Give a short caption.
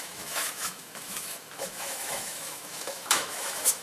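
A cloth towel wiping and rubbing over the bare engine block deck, in short scratchy strokes.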